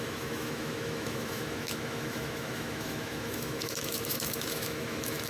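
Steady faint room hum, with a single sharp tick about two seconds in. Near the end comes a quick cluster of light crinkles and clicks from a foil trading-card pack wrapper being handled.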